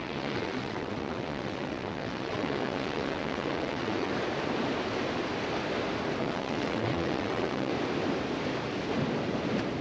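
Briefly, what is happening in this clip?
Rough ocean surf breaking and washing over the rocks of a jetty: a steady rushing noise.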